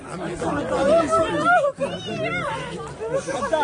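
Several people talking at once close by in overlapping welcoming chatter, with a few higher voices rising and falling in the middle.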